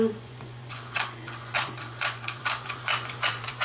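Small plastic toy's button clicking repeatedly: short, sharp clicks, irregular, about two or three a second. The button is pressed in quick clicks rather than held down, so the toy soldier does not spin.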